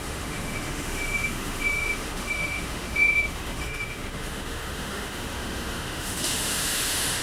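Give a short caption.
Street traffic noise with a truck's engine rumbling steadily.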